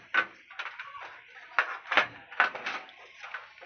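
Irregular light clicks and taps, about half a dozen, spaced unevenly: LED tester probes and leads being handled and touched down on the TV's LED backlight strips and metal back panel while checking the LEDs one by one.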